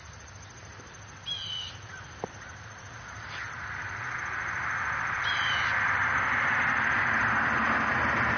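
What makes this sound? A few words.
insects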